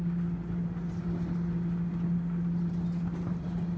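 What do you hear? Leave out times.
Subway train running steadily at speed, heard from inside the car: a loud, constant low hum over a rumble, with scattered light clicks and rattles.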